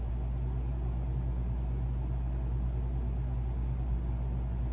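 Air conditioner running: a steady low hum under an even whooshing noise.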